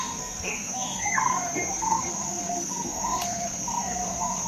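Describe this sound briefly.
Several birds calling and chirping over one another in short, quick phrases, over a continuous high-pitched insect buzz.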